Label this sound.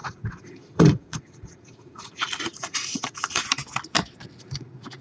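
pen and paper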